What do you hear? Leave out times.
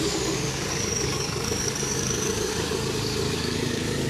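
Street traffic.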